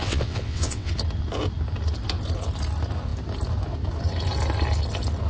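Old motor oil dripping from a loosened spin-on oil filter and the open drain-plug hole into a drain pan, as scattered small drip ticks over a steady low rumble.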